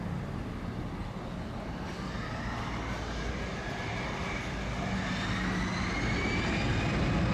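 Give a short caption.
Airbus A320-200 jet engines spooling up to takeoff power for the takeoff roll.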